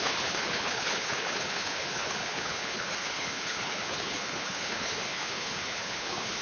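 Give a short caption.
Waterfall: a steady rush of many thin streams of water falling from a rock ledge onto the rocks below.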